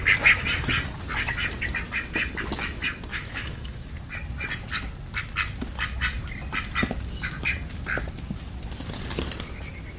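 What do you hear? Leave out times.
Ducks quacking in a rapid, continuous chorus.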